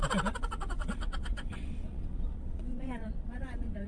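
Steady low rumble of a moving car heard from inside the cabin, with voices over it. A rapid run of sharp, evenly spaced pulses fills the first second and a half, and a high, wavering voice comes about three seconds in.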